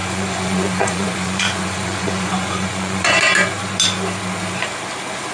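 Metal spoon clicking and scraping against a cooking pot and a jar as tomato paste is spooned in: a few sharp clicks, with a quick cluster past the middle. A low steady hum runs underneath and cuts off near the end.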